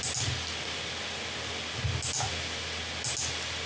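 Three faint computer-mouse clicks about a second apart, over near-silent room tone.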